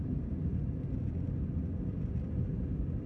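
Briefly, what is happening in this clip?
Cabin noise of an Airbus A320-212 during its takeoff roll and lift-off: the CFM56 engines are at takeoff thrust, heard through the cabin as a steady, loud low rumble.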